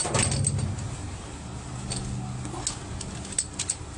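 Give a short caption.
Sharp metallic clicks and clinks from wire cutters snipping and handling the wiring at a washing machine motor. There are about five separate snaps.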